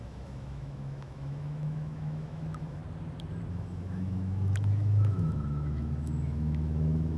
Victoria st
Rock sculpture at the bottom of Albert Park
Auckland, New Zealand, 1 October 2010